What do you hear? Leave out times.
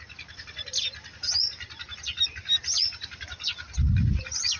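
Francolin chicks peeping: many short, faint, high-pitched cheeps scattered irregularly.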